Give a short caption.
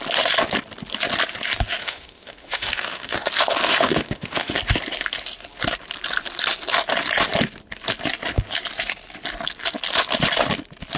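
Foil trading card pack wrappers crinkling and tearing as packs are ripped open by hand, in irregular bursts.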